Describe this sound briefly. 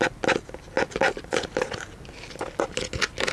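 A clear plastic screw-top jar handled close up: a quick irregular string of plastic crinkles and crackling clicks as it is gripped and turned in the hands.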